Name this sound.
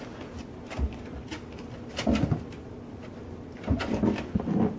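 puppy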